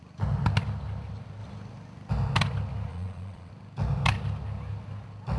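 Fireworks going off in four volleys about every one and a half to two seconds, each a sudden sharp crack with a deep rumbling boom that fades away.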